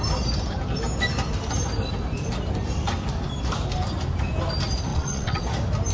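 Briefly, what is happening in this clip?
Steady low rumble of distant road traffic, with scattered light clicks and brief high chirps over it.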